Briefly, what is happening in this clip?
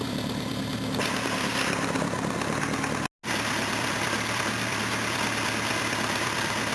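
The 1973 Kawasaki Z1's air-cooled 903 cc DOHC inline-four idling steadily through its four chrome exhausts.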